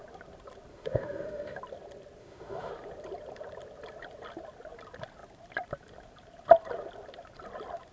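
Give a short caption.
Muffled water noise picked up underwater through a waterproof camera housing.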